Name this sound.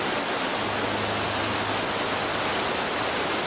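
stream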